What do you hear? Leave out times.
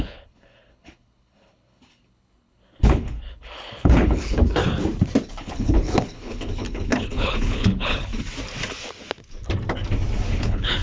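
Sound from handheld found-footage camera video: knocks, thuds and rustling.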